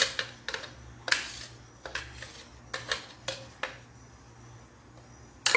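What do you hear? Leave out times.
Blender jar and utensil knocking and clinking against a stainless steel mixing bowl as a thick blended carrot, egg and oil mixture is emptied out: irregular sharp knocks, some in quick clusters.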